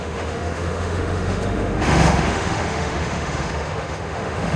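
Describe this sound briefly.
Junkkari HJ500 tractor-driven wood chipper working under load, with the Valtra T190 tractor engine running steadily.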